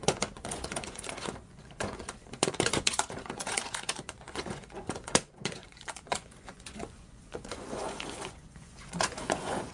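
Stiff clear plastic blister packaging crackling and clicking as it is pried open and handled, in many irregular sharp clicks and crinkles.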